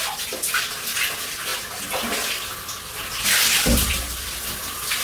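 Shower water spraying and splashing onto a person and the glass screen, with a louder gush of splashing and a dull thump about three and a half seconds in.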